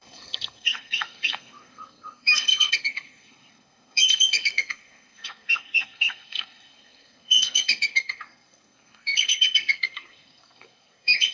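Recorded bald eagle calls: bursts of quick, high chittering notes, repeated every second or two; a wimpy-sounding call for so large a bird.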